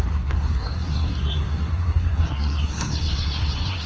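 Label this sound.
bird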